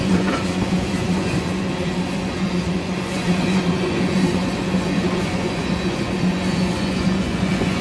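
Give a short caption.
Empty covered grain hopper cars of a long freight train rolling steadily past, steel wheels clattering over the rails with a constant low drone.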